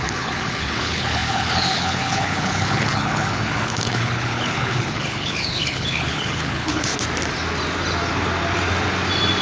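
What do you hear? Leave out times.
Outdoor ambience: a steady low hum like a distant engine or traffic, with a few short bird chirps and a couple of sharp clicks.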